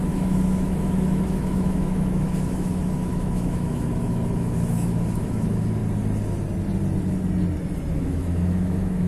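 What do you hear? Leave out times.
Mercedes-Benz OM 457 LA straight-six diesel of an articulated city bus running under power.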